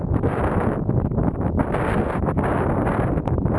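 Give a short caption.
Wind buffeting a camera microphone.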